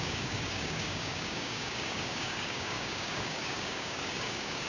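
Heavy rain falling in a steady downpour, an even hiss with no break.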